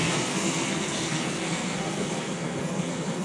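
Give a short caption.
ICE high-speed electric train rolling away along the line, its wheel-on-rail noise fading steadily as it recedes.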